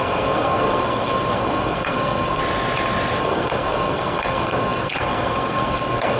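Handling of small camera parts and a screwdriver: a few light, irregular clicks and taps, about six, over a faint steady high tone.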